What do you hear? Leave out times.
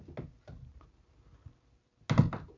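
Plastic interior trim piece being pressed and clipped into a Mercedes-Benz C300 door: a few faint knocks and clicks.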